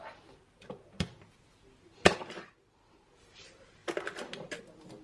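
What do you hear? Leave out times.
A metal teaspoon clinking and scraping against a glass jar of instant coffee as it is handled on a worktop, in a series of sharp clicks and knocks.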